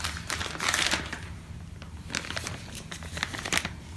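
Plastic packaging crinkling and rustling as it is handled, in short irregular crackles, busiest in the first second and a half and sparser after.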